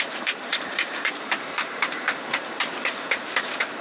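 Roti dough being slapped between the palms to flatten it by hand, a quick even patting of about four slaps a second that thins out near the end.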